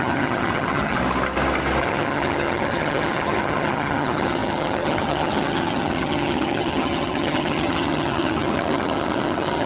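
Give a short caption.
Massey Ferguson 185 crawler-converted tractor's four-cylinder diesel engine running steadily at a constant speed as the tractor crawls through a flooded paddy, towing a rotary tiller through the mud.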